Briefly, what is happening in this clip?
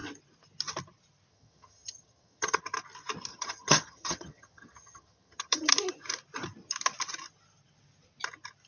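Irregular small clicks, taps and scrapes of a wire being bent and fitted to switch terminals and a screwdriver working the terminal screws on a switch board, in scattered clusters with short quiet gaps.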